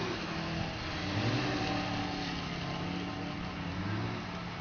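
Subaru 4x4 ute's engine revving up and down repeatedly as it drives through mud, over a steady rushing noise.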